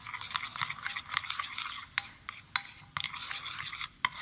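A steel spoon beating a thick gram-flour batter in a glass bowl: continuous stirring, with frequent irregular clinks of the spoon against the bowl.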